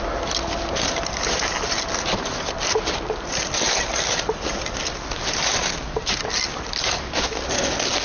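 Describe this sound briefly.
Dry leaf litter and twigs on a forest floor crackling and rustling: a dense run of irregular crackles, close to the microphone.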